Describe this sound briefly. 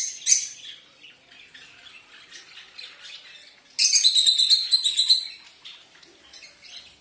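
Caged budgerigars and rosy-faced lovebirds calling.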